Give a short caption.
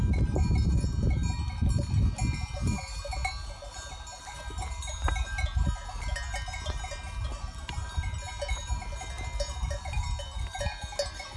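Bells on a grazing flock of sheep clinking and ringing steadily, many small bells at once.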